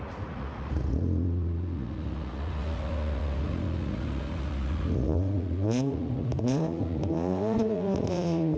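Honda Brio's engine revving through an Ironcrafts aftermarket muffler. The revs rise about half a second in and hold for a few seconds, then from about halfway come repeated quick blips, each rising and falling.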